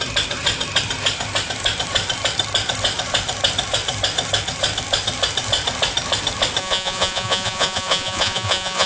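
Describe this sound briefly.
PM Research 6CI horizontal steam engine running steadily on compressed air, its exhaust puffing in a rapid, even beat while it drives a small generator under load.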